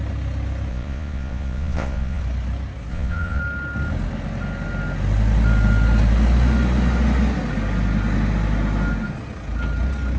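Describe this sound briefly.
Caterpillar 426F backhoe loader's diesel engine running and rising and falling under load.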